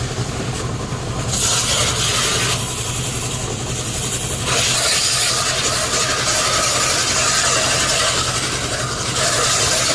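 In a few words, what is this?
pressure washer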